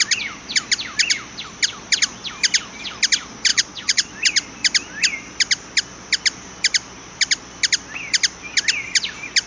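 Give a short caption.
Ruby-throated hummingbird chip calls.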